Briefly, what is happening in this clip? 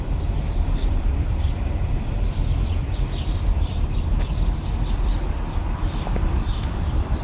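Low steady rumble of trams running on street track and city traffic, with birds chirping.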